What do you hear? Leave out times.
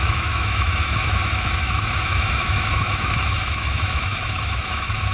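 Motorcycle cruising steadily on the open road: steady engine drone mixed with wind rushing over the bike-mounted camera's microphone, with a deep rumble throughout.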